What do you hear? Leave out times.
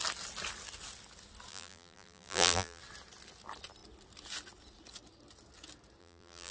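Dry grass and twigs rustling and crackling as a large snake's body is pulled and dragged through them, with a few sharp snaps.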